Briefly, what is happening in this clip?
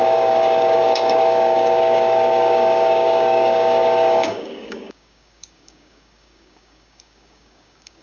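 Wood lathe motor running at a steady pitch as it spins a die-cast axle against a riveting tool, forming the axle's mushroom head.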